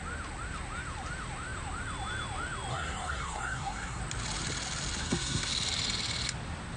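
Emergency-vehicle siren in a fast yelp, its pitch rising and falling about three times a second, stopping about four seconds in. A hissing noise follows for about two seconds, over a steady low rumble.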